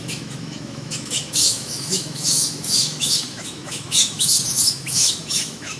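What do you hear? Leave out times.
Baby macaque screaming.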